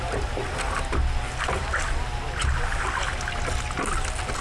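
Splashing and sharp knocks as a hooked trout is drawn in to a wooden pier and scooped up in a landing net.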